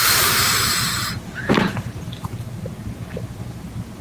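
A long breath blown out through pursed lips, fading away over about a second, then a single sharp click.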